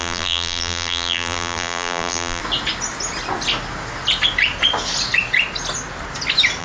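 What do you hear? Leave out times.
A flock of grass parakeets chirping and twittering. Many short, high chirps follow one another.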